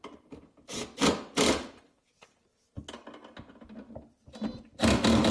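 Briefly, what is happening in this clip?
Makita cordless driver run in short bursts to snug down the engine-mount bolts.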